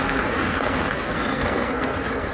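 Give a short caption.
Mountain bike being ridden along a dirt track.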